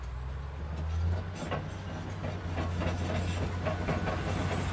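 Caterpillar D11 dozer's 32-litre diesel engine running with a steady low rumble as the machine moves, louder from about a second in. Its tracks clank in quick, uneven strokes from about a second and a half on.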